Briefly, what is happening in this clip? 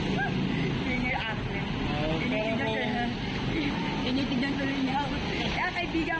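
A woman talking, with steady road traffic rumbling underneath.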